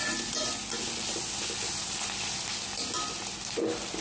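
Chopped onions sizzling in hot oil in a black iron kadai while being sautéed, a metal spatula scraping and tapping the pan now and then, with one louder knock near the end.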